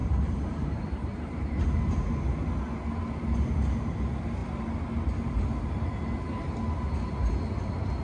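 Light rail tram running close by: a steady low rumble with faint high-pitched whines held over it.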